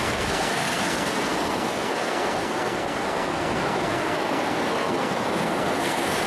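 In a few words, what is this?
ocean waves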